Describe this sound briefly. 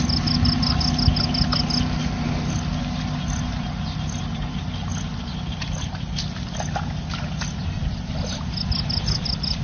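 Insects calling in a wet field.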